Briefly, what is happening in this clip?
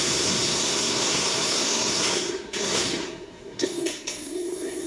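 Small electric geared motors of a model truck and rotating trailer running with a steady whir.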